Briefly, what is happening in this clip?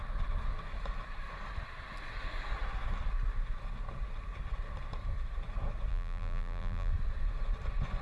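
Wind buffeting the microphone of a handlebar-mounted camera on a moving road bicycle, with the tyres rumbling on the tarmac.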